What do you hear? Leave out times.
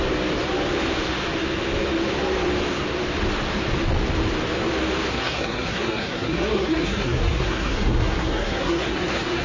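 Car and motorcycle engines running hard together as the vehicles circle the vertical wall of a wall-of-death drum: a loud, steady din whose engine pitch wavers slightly.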